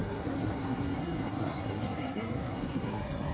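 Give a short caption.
Steady outdoor city background: a low rumble of traffic.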